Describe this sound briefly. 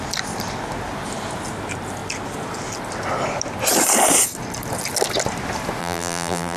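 Close-miked eating of Chapagetti noodles with chopsticks: wet chewing and lip-smacking clicks throughout.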